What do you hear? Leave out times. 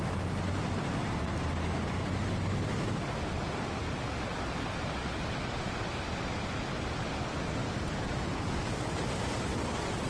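Ocean surf washing onto a beach with wind on the microphone.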